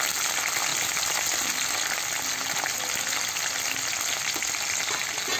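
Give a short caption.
Hot oil in a kadai.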